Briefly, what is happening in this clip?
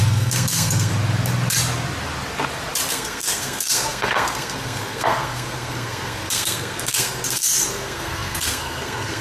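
Kitchen shears cutting through a raw crab's shell and legs: more than a dozen sharp, irregular snips and cracks as the crab is cut into quarters.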